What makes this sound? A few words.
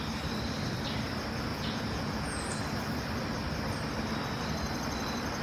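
outdoor ambience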